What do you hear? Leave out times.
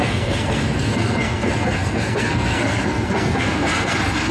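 2TE10L two-section diesel locomotive, with 10D100 two-stroke diesel engines, passing close by with its engines running loudly. Its train follows, wheels clicking rhythmically over the rail joints, with a thin high squeal in the later part, and the sound gradually fades as it moves off.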